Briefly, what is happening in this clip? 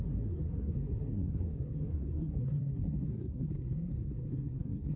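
Jet airliner landing, heard inside the cabin: a steady rumble of engines and airflow.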